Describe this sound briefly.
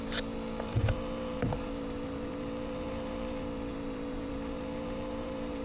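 Steady electrical hum of several low tones, with a few sharp clicks and knocks from typing on a computer keyboard.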